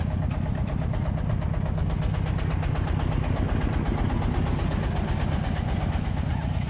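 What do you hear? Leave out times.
Engine of an on-site concrete mixer running steadily with a fast, even chug.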